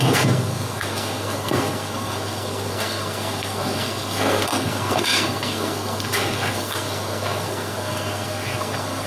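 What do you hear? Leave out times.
Kitchen knife knocking and scraping against a wooden cutting board while cutting through a fish: irregular sharp knocks.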